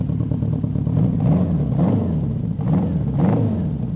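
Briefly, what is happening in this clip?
1978 Honda GL1000 Gold Wing's flat-four engine idling steadily through aftermarket exhausts.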